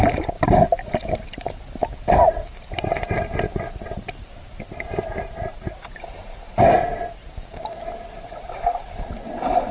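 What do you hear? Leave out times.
Muffled underwater sound from a submerged camera: water gurgling and moving against it, with a few sharp knocks.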